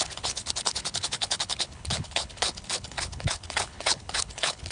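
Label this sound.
hand saw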